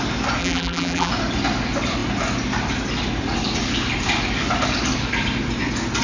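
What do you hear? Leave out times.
Steady low room noise: a faint even hiss over a low hum, with scattered light ticks and rustles and no single loud event.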